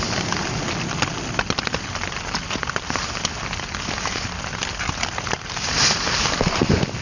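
Drizzle pattering on the tent fabric in scattered, irregular taps, over a steady hiss from a small gas camping stove heating coffee. A short louder hiss comes about five and a half seconds in.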